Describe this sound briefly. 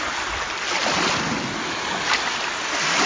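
Small Black Sea waves washing up onto a sandy shore and drawing back.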